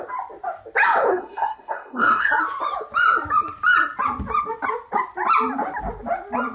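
A litter of young golden retriever puppies squealing and whining, many short high calls overlapping, several a second.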